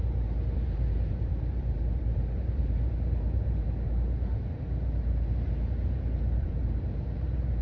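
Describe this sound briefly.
Steady rumble of a ferry under way: its engine running, with water rushing past the hull and wind on the microphone.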